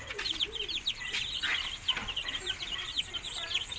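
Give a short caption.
Newly hatched native chicken chicks peeping without pause.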